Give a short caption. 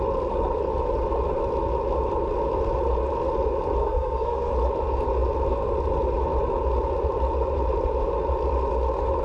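Steady wind rush and road noise while riding a bicycle, heavy in the low rumble.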